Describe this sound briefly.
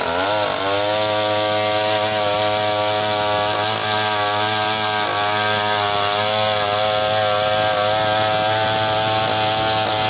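Large two-stroke Motoyama chainsaw ripping lengthwise through a meranti log into planks.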